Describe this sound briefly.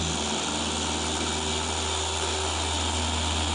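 Rupes LHR15 dual-action polisher running steadily as it works polish on a car bonnet: a loud, even motor hum with a whirring hiss above it.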